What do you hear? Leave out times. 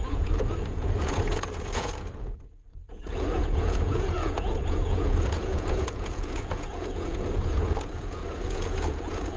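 Traxxas RC car driving over wet, rough asphalt, picked up on the car itself: a loud, steady crunching and rattling from the tyres and chassis, with a low hum underneath.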